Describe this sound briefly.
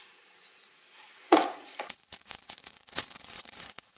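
Hands washing a strip in a plastic tub of water. It starts with faint rubbing.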